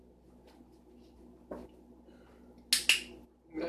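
Two sharp clacks in quick succession about three seconds in, with a lighter click before them: the dog's front paws and nails landing on a hard rubber-and-plastic pivot perch.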